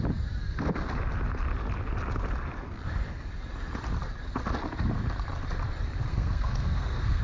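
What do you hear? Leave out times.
Wind buffeting the camera microphone on a fast mountain bike descent down a dirt trail, with tyre and frame noise and a few sharp knocks as the bike hits bumps.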